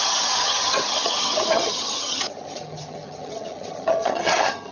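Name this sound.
grinder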